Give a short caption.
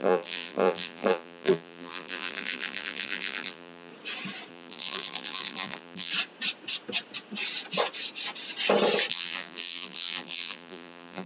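A baby wipe scrubbing paint onto a laser-cut wooden arch, in quick back-and-forth rubbing strokes.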